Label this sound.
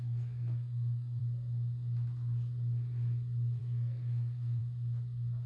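hum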